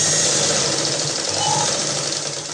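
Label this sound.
sewing machine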